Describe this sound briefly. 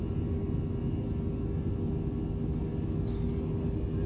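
Airliner cabin noise while taxiing: the jet engines run at low power as a steady drone with several held tones, with no rise in pitch.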